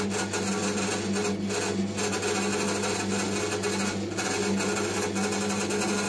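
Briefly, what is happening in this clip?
Electric dough-kneading machine running with a steady motor hum, its hook turning in a bowl of bread dough.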